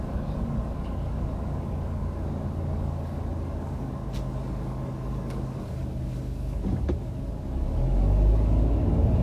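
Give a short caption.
Car driving on a city street, engine and road rumble heard from inside the cabin.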